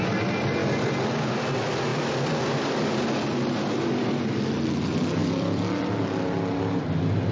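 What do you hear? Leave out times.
A field of dirt-track stock cars running as a pack, their engines rumbling steadily at low speed.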